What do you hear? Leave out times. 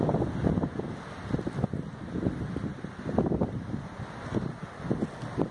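Sea surf washing against rocks, with wind buffeting the phone's microphone.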